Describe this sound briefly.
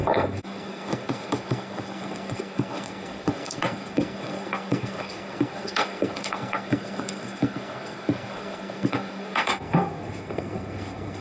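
Wooden rolling pin rolling bread dough on a counter, giving irregular light clicks and knocks as it is moved and set against the worktop.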